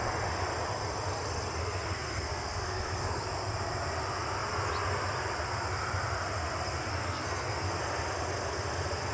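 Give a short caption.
Distant Boeing 737-800's CFM56 engines at idle thrust while taxiing.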